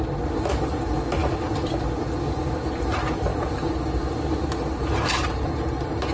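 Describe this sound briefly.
A pot of kare-kare stew simmering on an induction cooktop: a steady low hum, with a few soft taps as eggplant slices are laid into the pot.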